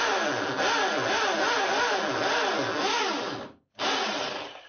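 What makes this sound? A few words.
drill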